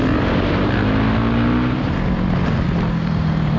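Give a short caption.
Kawasaki KX450 four-stroke dirt bike and other dirt bikes running and revving on the street, loud, the engine pitch rising and falling again and again as the riders work the throttle.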